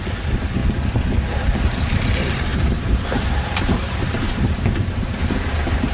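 Wind buffeting the microphone as a low, uneven rumble, with a few faint clicks.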